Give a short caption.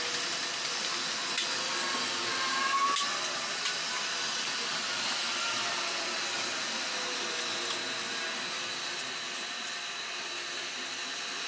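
Steady rush of highway traffic, with the tones of passing vehicles sliding up and down in pitch, and a few sharp clicks.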